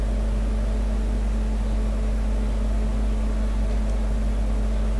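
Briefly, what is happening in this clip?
Steady low hum with a faint hiss, unchanging throughout: background noise of the home recording setup, with no other sound.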